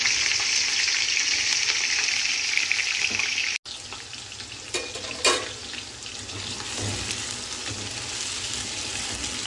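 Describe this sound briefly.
Sliced red onions sizzling loudly as they hit hot oil in a metal pot.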